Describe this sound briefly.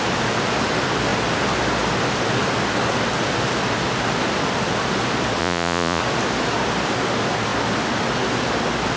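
Dozens of electric standing fans running together: a steady, even rush of air with no pitch and no rhythm.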